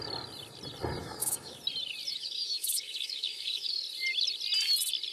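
Outdoor ambience of many small birds chirping, a dense twittering of short high calls. Two soft low thumps come in the first second or so.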